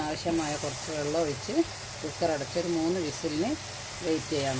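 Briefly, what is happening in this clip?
Speech in short phrases over a steady background hiss.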